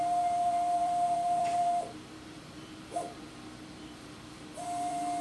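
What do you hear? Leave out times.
Motorized stage of a Ram Optical Sprint CNC-300 video measuring machine whining as it drives between measuring points under program control.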